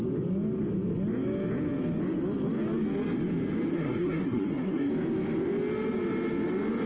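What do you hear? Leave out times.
A grid of 600cc race motorcycles running together, many engines revving and blipping their throttles at once so their pitches keep rising and falling over one another, as the bikes wait on the starting grid.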